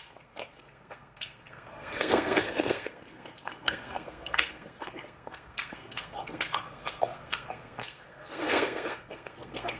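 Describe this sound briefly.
A person slurping and chewing instant ramyeon noodles.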